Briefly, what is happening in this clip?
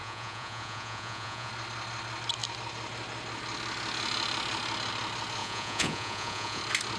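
International 4300 ambulance's diesel engine idling steadily, with a few sharp clicks and knocks from compartment latches and doors being worked.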